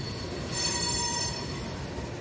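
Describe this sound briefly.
Freight train rolling past at close range: a steady rumble of hopper-car wheels on the rails.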